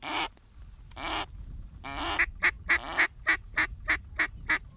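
Hand-blown waterfowl call sounded to a flock coming in over the decoys: three drawn-out notes, then a quick run of about eight short clipped notes, roughly three to four a second.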